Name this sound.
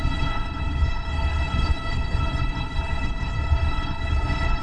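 train horn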